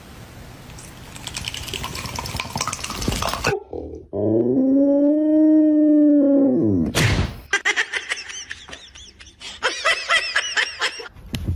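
Husky-type dog howling: one long howl that rises and falls, in the middle of the stretch. Before it comes a rising, noisy sound that stops abruptly. After it comes a run of short, high, wavering cries.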